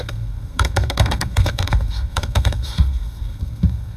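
Typing on a computer keyboard: a run of irregular key clicks, becoming loud and quick about a second in.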